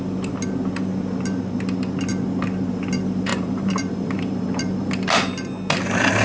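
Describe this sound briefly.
Seiko transistor wall clock's chime: small hammers, run by a little motor, striking two metal chime rods of different lengths, which gives the rods a slightly off tone to each other.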